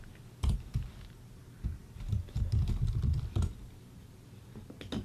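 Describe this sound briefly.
Typing on a computer keyboard, in about four short bursts of keystrokes with pauses between them, as layer names are typed in.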